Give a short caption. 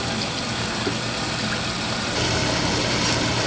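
A steady low machine hum under a general kitchen din, with water and raw shrimp being worked by hand in a steel tray.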